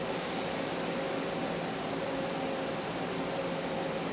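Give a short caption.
Doosan PUMA TT1800SY twin-spindle CNC turning center running.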